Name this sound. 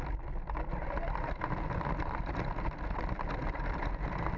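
RC truck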